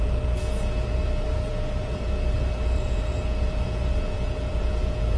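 Steady low machinery hum with a thin steady whine over it: the background drone of a store's air handling or refrigeration.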